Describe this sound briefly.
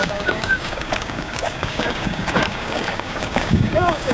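Footsteps and rustling of hikers pushing through low shrubs, an irregular run of short brushing and stepping sounds, with a few brief indistinct voices.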